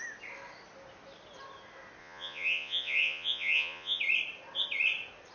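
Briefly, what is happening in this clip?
Songbirds singing faintly, a series of short repeated chirping notes and twitters.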